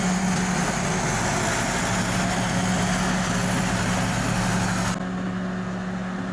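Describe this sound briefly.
Rice combine harvester running in the paddy, a steady engine hum under the rushing noise of its working mechanism.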